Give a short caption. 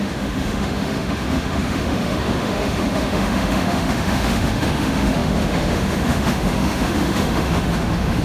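Freight cars of a manifest train (tank cars and covered hoppers) rolling past close by: a steady rumble of wheels on rail.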